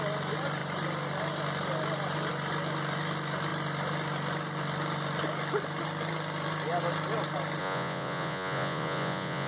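Caterpillar RD4 bulldozer's four-cylinder diesel engine idling steadily, running after its first start in 20 years.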